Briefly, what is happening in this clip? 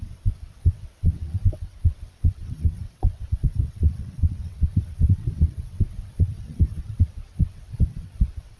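A person's own heart beating fast and strong, a steady run of quick low thumps, raised by exertion just after jumping in place.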